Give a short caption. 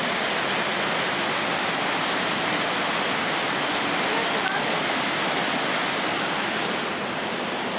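Waterfall and river water rushing, a steady dense roar.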